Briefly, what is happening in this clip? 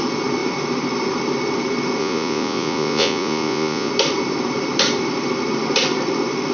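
A knife cutting into a large tuna's head behind the gills.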